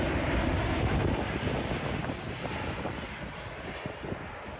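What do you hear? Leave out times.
Airbus A220-300 on landing approach, its Pratt & Whitney PW1500G geared turbofan engines making a loud jet rumble as it passes overhead.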